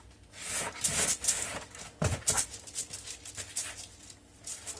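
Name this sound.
dough kneading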